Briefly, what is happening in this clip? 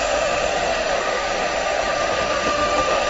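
Stampin' Up! heat tool (a craft heat gun) blowing steadily, its fan running with a thin steady whine, drying damp watercolour paper.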